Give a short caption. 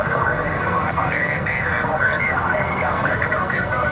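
A distant amateur radio operator's voice comes in over HF single-sideband through the Kenwood TS-480HX mobile radio's speaker. It sounds thin and telephone-like, over the steady road and engine rumble inside the truck cab.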